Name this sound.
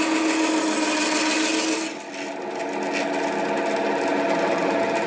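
band saw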